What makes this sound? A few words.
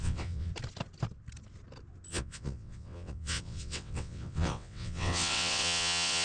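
cordless ratchet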